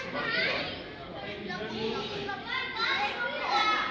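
Children's voices talking and calling out over a background of other chatter, with several high-pitched excited calls, loudest near the end.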